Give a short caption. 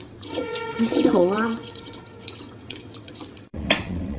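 A thin stream from a tap running into a plastic bottle, with brief voices.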